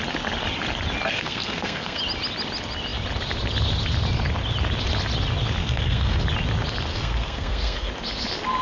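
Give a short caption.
Sandfish braising in spicy sauce in a metal mess-kit pan, the liquid bubbling with a steady crackle of small pops.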